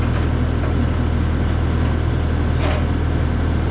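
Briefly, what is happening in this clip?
A steady machine hum, like an engine or motor running, with scattered sharp knocks of metal as a steel brush guard frame is fitted to the back of a skid steer.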